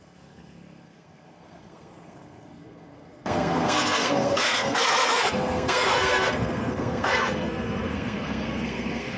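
A Tata goods truck passes close by on a highway: engine and tyre noise that grows slowly louder, then turns suddenly loud about three seconds in, with several noisy surges over the next few seconds before it eases off.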